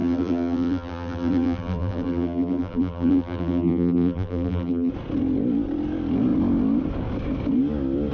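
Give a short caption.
Dirt bike engine revving hard, its pitch rising and falling constantly with throttle and gear changes.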